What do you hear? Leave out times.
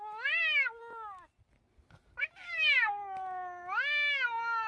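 Blue Scottish Fold cat giving three long, drawn-out meows that waver up and down in pitch.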